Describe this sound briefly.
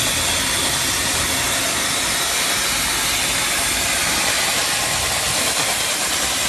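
CNC plasma cutting torch cutting a round hole in steel plate.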